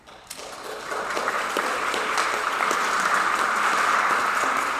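Congregation clapping, starting about half a second in and building quickly to steady applause.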